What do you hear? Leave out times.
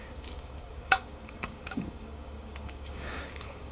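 Paper and plastic packaging being peeled and handled.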